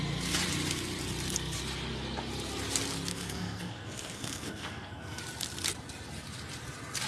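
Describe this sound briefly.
Hands crushing and crumbling dry, dusty clods of earth: irregular crisp crackles and sharp snaps as the lumps break, with loose grains falling.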